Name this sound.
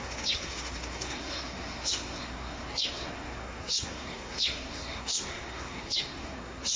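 bird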